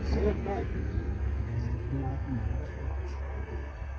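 Indistinct voices talking over a steady low rumble, with a faint high bird chirp near the start.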